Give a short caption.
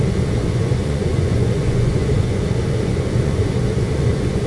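GoldStar window air conditioner running with a steady low hum.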